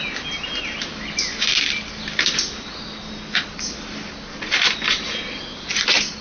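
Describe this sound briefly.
Hands handling a fibreglass repair patch on a plastic kayak hull, peeling its backing and pressing it down: about five brief, soft rustling scrapes at uneven intervals.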